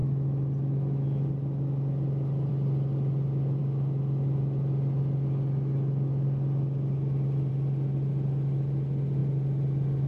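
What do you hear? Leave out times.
Helicopter cabin noise in flight: the steady low drone of the rotor and engine.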